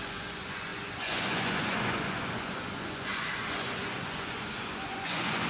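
Automatic bus body frame welding line running with a steady background noise. Two sudden, loud bursts of hissing noise, about four seconds apart, each fade away over a second or so.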